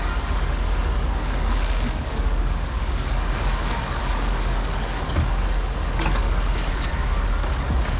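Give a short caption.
Steady drone of the sportfishing boat's engines mixed with the rush of its wake water.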